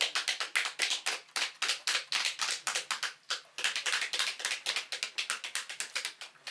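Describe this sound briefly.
Rapid, irregular tapping and knocking from several people working at once, cutting and knocking open pomegranates with knives over metal basins as the seeds drop in.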